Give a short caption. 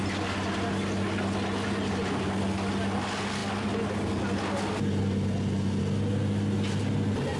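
Caterpillar demolition excavator's diesel engine running with a steady drone.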